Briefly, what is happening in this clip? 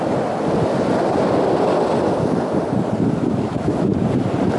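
Ocean surf breaking over large boulders.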